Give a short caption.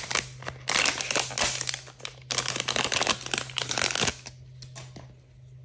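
Packaging being torn open by hand: scattered light taps and short rustles.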